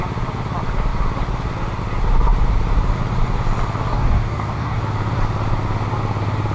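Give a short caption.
A steady low engine hum, with uneven low rumbles of wind on the microphone.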